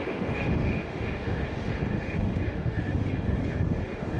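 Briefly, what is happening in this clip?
Wind buffeting the microphone with a low, gusty rumble over the wash of small surf breaking on the beach. A faint, regular higher-pitched pattern runs underneath.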